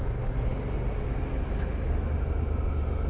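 Adventure motorcycle being ridden down a gravel road, its engine running steadily under wind and tyre noise.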